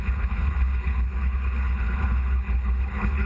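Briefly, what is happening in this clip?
Dirt-track race truck's engine running steadily, heard from inside the cab as a constant heavy low rumble with road and wind noise over it.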